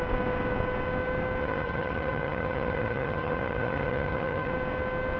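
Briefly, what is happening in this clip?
Steady, pitched drone of a small electric brushless motor and 6x3 propeller in flight, with several overtones, its pitch slowly sinking.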